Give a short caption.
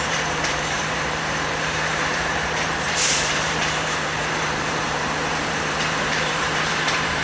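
Freight train of tank cars and covered hoppers rolling past at steady speed.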